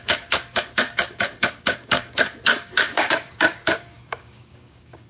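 Dust cartridge and filter of an ILIFE V8S robot vacuum rapidly knocked against a surface to shake the dirt out. About seventeen quick, sharp knocks come at four or five a second for roughly four seconds, then one last tap.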